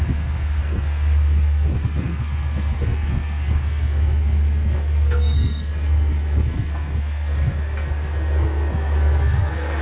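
Air seeder drill towed across a field at planting: a steady deep rumble with frequent irregular clanks and rattles from the toolbar, its openers working the soil.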